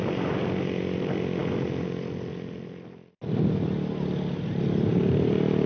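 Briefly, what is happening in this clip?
Small motorcycle engine running steadily at cruising speed, heard close from the rider's seat with wind rushing past.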